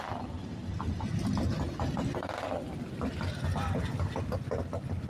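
Several motorcycle engines running at low speed as the bikes ride slowly past one after another, with a few louder surges from individual bikes.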